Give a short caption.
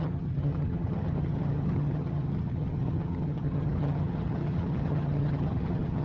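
Steady wind rumble on the microphone of a Kawasaki Ninja 650 motorcycle riding at expressway speed.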